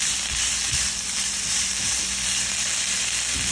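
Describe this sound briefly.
Sliced onions and bell peppers sizzling in a stainless-steel skillet as a steady hiss, stirred with a spatula that knocks against the pan a few times.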